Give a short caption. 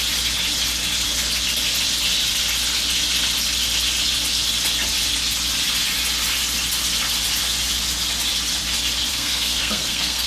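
Boneless, skinless chicken thighs sizzling in hot fat in a cast-iron skillet: a steady frying hiss with faint crackles.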